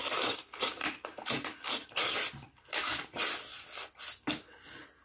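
A person eating pieces of rabbit by hand, chewing and sucking the meat off the bones in a run of short, irregular smacking mouth sounds that thin out near the end.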